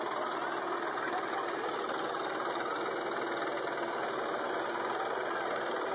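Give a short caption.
Medical helicopter descending to land, its turbine engine and rotor making a loud, steady noise with a fast rotor beat that holds even throughout.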